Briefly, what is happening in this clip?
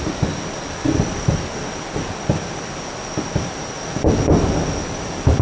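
Distant aerial firework shells bursting: a run of low, dull booms with rumbling tails.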